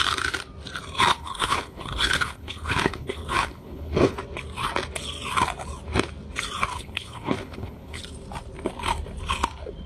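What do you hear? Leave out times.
Close-miked biting and chewing of soft, snowy freezer frost.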